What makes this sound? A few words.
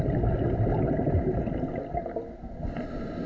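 scuba regulator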